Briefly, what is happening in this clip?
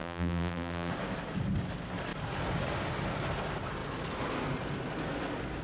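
Heavy wind-driven rain mixed with hail beating on a moving car, heard from inside the cabin as a steady hiss.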